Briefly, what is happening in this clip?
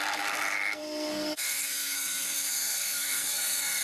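Stationary woodworking machines running with a steady motor hum, with several louder passes as a jointer's cutterhead planes rough, bark-edged wood slabs.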